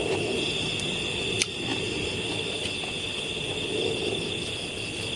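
Steady chirring of night insects, with a single sharp click about one and a half seconds in.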